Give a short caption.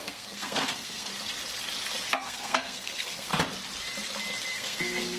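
Meat sizzling as it browns in a frying pan, a steady hiss.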